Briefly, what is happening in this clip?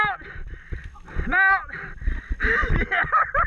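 Paintball markers firing.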